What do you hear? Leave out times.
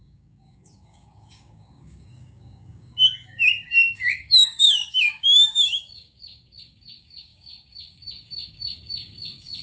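Oriental magpie-robin singing.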